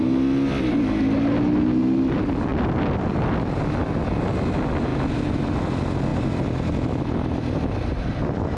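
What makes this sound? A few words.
motorcycle engine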